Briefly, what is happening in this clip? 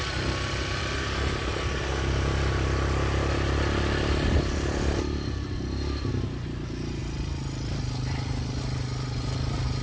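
Honda Fat Cat TR200's single-cylinder four-stroke engine running steadily as it is ridden.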